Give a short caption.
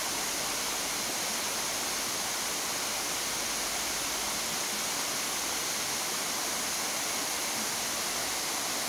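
Water rushing steadily down a waterfall and over the boulders of a rocky mountain stream: a constant, even hiss without breaks.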